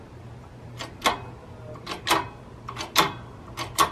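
Sharp metallic clicks, mostly in close pairs about once a second, from working a bottle-jack shop press and a 17 mm impact socket on a jackshaft bearing that is going in crooked.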